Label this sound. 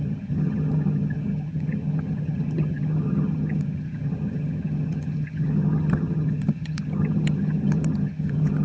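underwater water noise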